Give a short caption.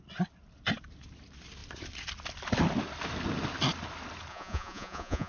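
A dog whines and yips a few times, high and excited.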